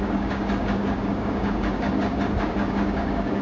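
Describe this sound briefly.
A steady mechanical hum with a fast, even ticking running through it.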